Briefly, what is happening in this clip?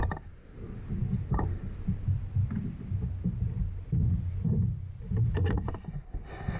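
Handling noise on a GoPro camera: irregular knocks, scrapes and rustles, close on its own microphone, as it is moved about and set down.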